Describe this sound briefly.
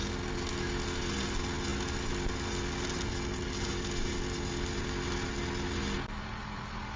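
Stick-welding arc crackling and buzzing as railroad spikes are welded to a steel loader bucket.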